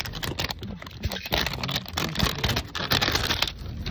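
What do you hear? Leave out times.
Handling noise from a plastic toy and its paper packaging.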